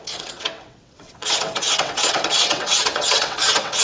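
Ratchet wrench clicking rapidly as it tightens a nut on a car's stock exhaust. The clicking starts about one and a half seconds in.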